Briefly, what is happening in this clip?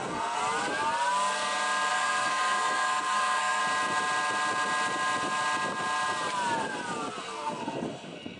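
KNOHOMA FSU 5 spindle moulder started up.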